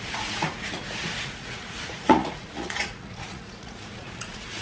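A few light knocks and clatters, one clearly louder a little past two seconds in, over a low steady hum.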